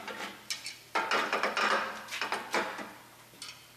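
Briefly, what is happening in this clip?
Metal clinking, scraping and rattling as a heat-wrapped motorcycle exhaust front pipe is worked and slid into place.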